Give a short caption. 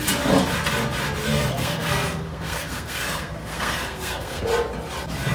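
Cloth rubbing over the ridged back of a porcelain tile panel in repeated wiping strokes, wiping the cutting dust off with 70% alcohol to prepare the surface for gluing.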